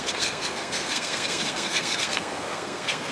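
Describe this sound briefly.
Concealer applicator rubbing against the skin of the face in bursts of quick short strokes, with a hissy sound.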